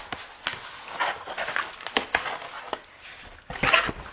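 Packaging for a vinyl record being handled and pulled open: a string of short, irregular rustles and crinkles, with a louder cluster near the end.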